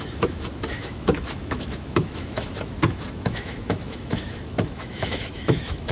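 Feet landing in a steady rhythm of jumping jacks, about two thuds a second.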